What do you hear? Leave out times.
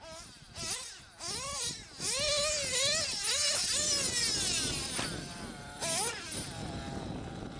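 Modified JL21 Big Block .21 nitro engine in an OFNA Hyper 10SC RC short-course truck, revving up and down in a rising and falling whine as the truck is driven on and off the throttle.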